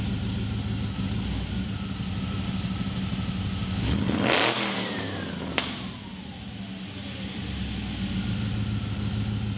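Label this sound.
car engine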